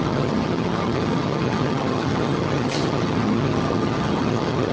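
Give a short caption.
A train's air-conditioning and electrical equipment humming steadily with several constant tones.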